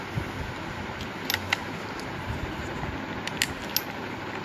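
A few sharp, light metallic clicks from a Crosman SNR357 CO2 revolver airgun being handled after its cylinder has been loaded, the loudest near the end, over a steady background hiss.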